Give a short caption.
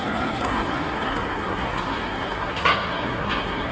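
Steady city street traffic noise at night.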